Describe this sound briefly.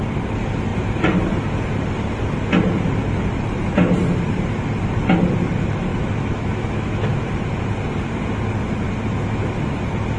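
Steady drone of heavy unloading machinery on a sand barge, with a low hum.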